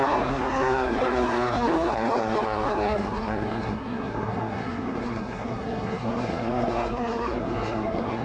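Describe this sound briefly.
Propeller engines of a formation of large-scale radio-controlled WW2 fighter models droning overhead, several engine tones overlapping.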